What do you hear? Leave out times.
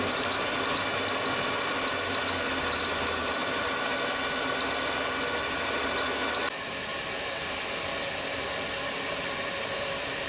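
Milling machine cutting aluminium with an end mill.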